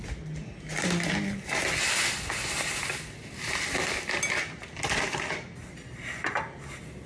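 Kitchen utensils and dishware clattering: several sharp clinks and knocks, with a short stretch of hiss around two seconds in.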